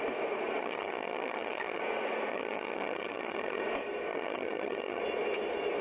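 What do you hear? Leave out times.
Train sounds.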